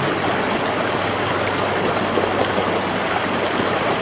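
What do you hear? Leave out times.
Small creek rushing steadily over rocks in a shallow riffle, a continuous even wash of running water.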